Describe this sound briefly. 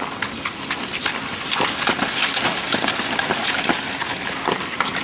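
Cross-country skiers striding and poling in classic technique on packed snow.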